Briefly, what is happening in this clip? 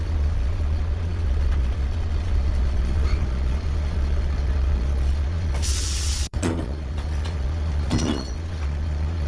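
GMC C8500 dump truck idling steadily.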